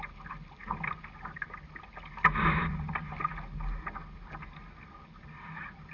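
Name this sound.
water splashing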